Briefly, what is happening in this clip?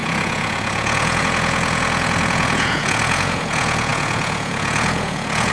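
Ford 555C backhoe's diesel engine running steadily, its pitch shifting up and down several times as the engine speed changes while the loader works.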